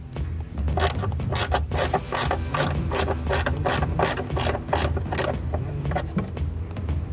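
Hand ratchet wrench clicking in a run of quick strokes, about two to four clicks a second, thinning out after about five seconds.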